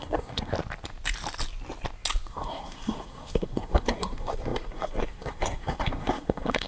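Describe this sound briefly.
Close-miked biting and chewing of large baked stuffed buns with a golden crust: a dense run of short sharp clicks and crunches from the crust and filling, with wet mouth sounds.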